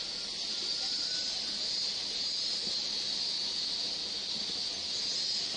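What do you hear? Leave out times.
Steady high-pitched drone of insects over a low wash of outdoor background noise.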